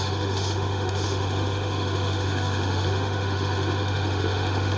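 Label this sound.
tractor engine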